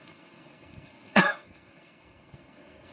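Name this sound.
cough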